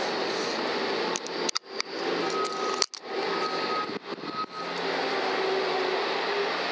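Steady hiss and hum like a fan, broken several times by a sharp click followed by a brief drop in level that recovers within about half a second.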